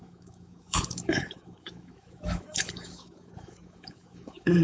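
Eating sounds: a fork clicking and scraping against a dinner plate a few times, with chewing, then a brief vocal sound from the eater near the end.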